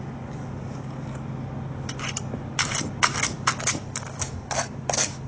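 Low steady hum of a small vibrating toy, then, from about two seconds in, an irregular run of sharp clicks and scrapes, two or three a second, on hard plastic.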